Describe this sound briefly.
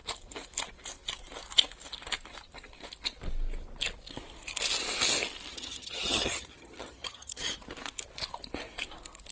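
Close-up crunching and chewing of deep-fried vegetable pockets (cai hezi) with crisp pastry shells.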